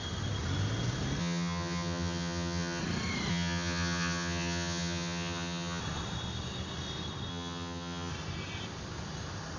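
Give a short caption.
Busy city road traffic heard from inside a moving car: a steady rumble of engines and tyres.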